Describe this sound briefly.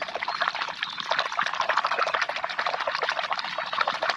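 Water splashing and sloshing continuously as a giant snakehead is held in the water and moved to revive it before release.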